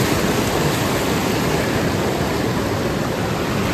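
Steady rushing of running water, an even noise that holds at the same level without a break.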